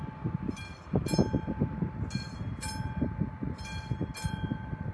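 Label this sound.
crossing bell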